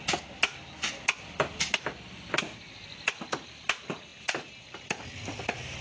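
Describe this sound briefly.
Heavy butcher's cleaver chopping beef on a wooden log chopping block.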